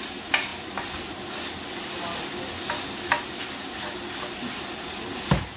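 Minced meat sizzling in frying pans as it is stirred, with short scrapes of the utensil against the pan now and then. A single loud knock about five and a half seconds in.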